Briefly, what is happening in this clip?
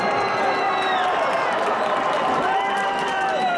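Shouting and cheering from players and a small stadium crowd as a goal is scored.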